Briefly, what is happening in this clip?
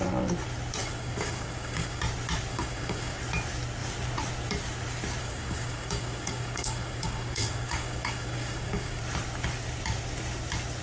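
Wooden chopsticks scraping and tapping against a nonstick frying pan as eggs are broken up and scrambled.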